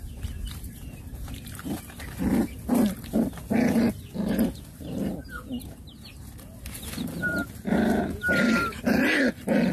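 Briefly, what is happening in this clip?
Animal calls.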